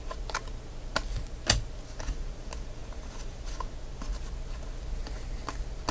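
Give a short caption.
2016 Panini Contenders football trading cards being flipped through by hand, card after card sliding off the stack with soft, irregular clicks and rustles.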